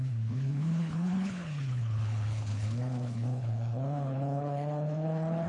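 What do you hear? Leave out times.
Rally car engine revving hard, its pitch climbing and dropping again and again as the car accelerates and lifts off.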